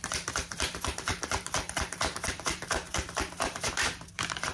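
A deck of tarot cards being shuffled by hand: a rapid, uneven run of light slapping clicks, about eight a second, that thins out near the end.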